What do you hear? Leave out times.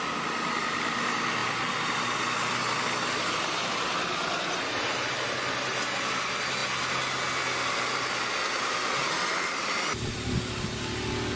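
Heavy-haulage truck with a multi-axle low-loader trailer on the move: a steady hiss of engine, tyre and road noise.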